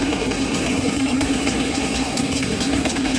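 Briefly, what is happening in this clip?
Two-stroke chainsaw running at high revs and cutting wood.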